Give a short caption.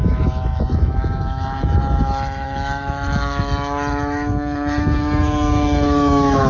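Two-stroke gas engine (GP-76cc) and propeller of a large RC aerobatic plane in flight, droning and rising slowly in pitch.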